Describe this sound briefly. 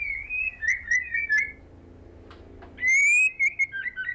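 White-rumped shama (murai batu) singing.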